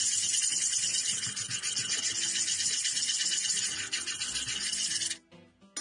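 Wooden chopsticks scraping rapidly and loudly against a small saucepan while whisking a thick milk-and-gelatin mixture. The scraping stops about five seconds in, and a brief sharp knock follows near the end.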